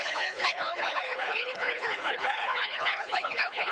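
Several people talking over one another: lively, overlapping conversation in a small group, with more voices in the background.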